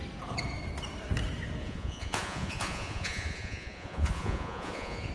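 Badminton rackets striking a shuttlecock in a fast doubles rally, a sharp smack roughly every second, with sports shoes squeaking on the court floor between hits.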